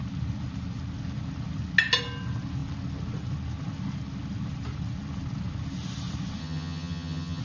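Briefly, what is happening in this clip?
Chicken pieces simmering in sauce in a pot on the stove, with a steady low hum throughout and a faint sizzle.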